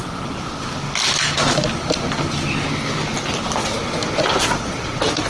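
Footsteps and scuffs on a gritty concrete floor: a handful of short, sharp crunches and clicks, bunched about a second in and again near the end.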